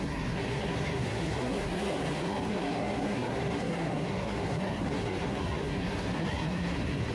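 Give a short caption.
Freight train's covered hopper cars rolling past at close range, a loud, steady rumble of steel wheels on the rails.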